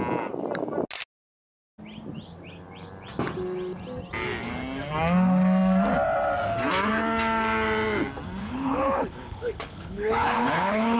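Penned calves and cattle bawling, many calls overlapping and sliding up and down in pitch, busiest in the second half.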